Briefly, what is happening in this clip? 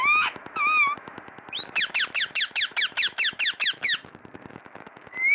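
Lutino Indian ringneck parakeets calling in sharp, gliding squawks.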